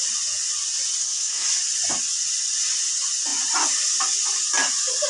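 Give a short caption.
Masala and chopped tomato frying in hot oil in a cooking pot, sizzling steadily.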